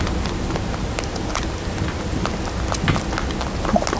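Netherland Dwarf rabbit chewing timothy hay: quick, irregular crunching clicks, several a second.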